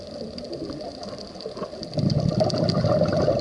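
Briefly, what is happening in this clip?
Scuba diver breathing through a regulator underwater.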